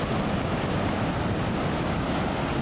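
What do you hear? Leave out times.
Ocean surf breaking and washing up the beach, a loud steady rush, with wind on the microphone.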